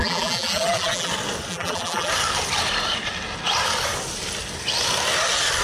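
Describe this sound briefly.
Radio-controlled truck running hard in uneven bursts of throttle: electric motor whine and drivetrain noise, easing off briefly several times.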